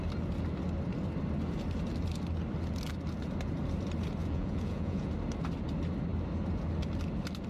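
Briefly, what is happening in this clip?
Steady low drone of an airliner cabin, with a plastic snack wrapper crinkling in scattered sharp crackles as it is handled close by.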